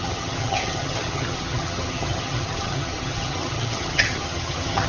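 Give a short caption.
Potatoes and eggs frying in pans on a gas stove, a steady sizzle.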